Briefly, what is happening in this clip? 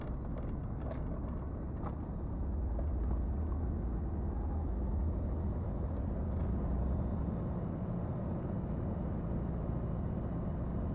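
Heavy truck's diesel engine running and its tyres on a rough dirt road, heard inside the cab, with scattered knocks and rattles.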